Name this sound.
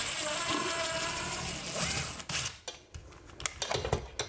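drill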